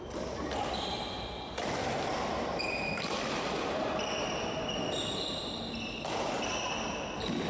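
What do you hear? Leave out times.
Badminton rally.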